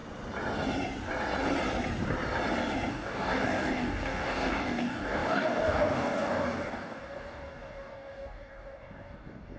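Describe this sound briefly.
Red DB Regio double-deck passenger train, with an electric locomotive at the rear, passing at speed.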